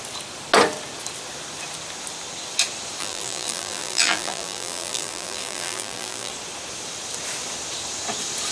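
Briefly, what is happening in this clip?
Steel bench vise cranked slowly to press universal-joint bearing caps into a driveshaft yoke.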